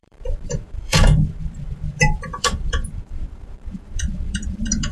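Small hand tool clicking and tapping against the opened Dell D620 laptop's motherboard and chassis, in irregular small ticks with one sharper knock about half a second in.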